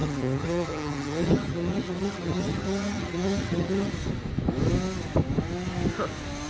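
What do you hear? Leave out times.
Two-stroke chainsaw cutting into the trunk of a horse chestnut tree, its engine pitch repeatedly dipping and rising as the chain bites into the wood and frees.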